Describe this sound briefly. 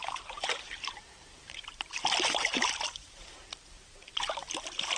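Lake water splashing and sloshing in a few short, irregular spells as a released rainbow trout thrashes at the surface.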